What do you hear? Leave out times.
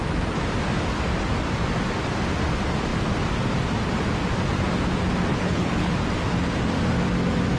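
River water rushing, a loud, steady, even hiss.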